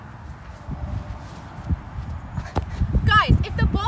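Wind rumbling on the microphone in gusts, building after about a second, with a voice starting to speak near the end.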